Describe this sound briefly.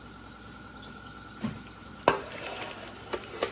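An old refrigerator running with a steady hum and a faint high whine, the noise the owner apologises for.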